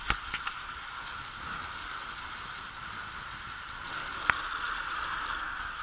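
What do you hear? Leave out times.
Wind rushing over a bike-mounted action camera's microphone while riding a road bike, with tyre and road rumble underneath.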